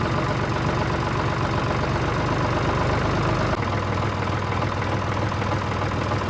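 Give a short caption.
Diesel tractor engine idling with a steady low chug.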